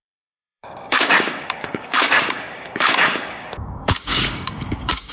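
Suppressed 5.56 rifle with a PTR Vent 3 suppressor firing three shots about a second apart, each a sharp crack with a trailing echo. Two more shots follow about a second apart, sounding deeper and duller.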